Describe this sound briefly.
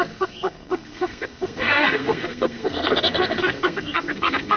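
Penguins calling: a rapid string of short, pitched squawks from several birds overlapping.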